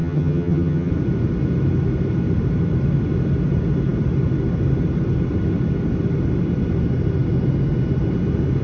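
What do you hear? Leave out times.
Cabin noise inside a Boeing 737-800 on approach, heard from a window seat over the wing: a steady low rumble of airflow and the CFM56 jet engines, with a faint steady whine above it.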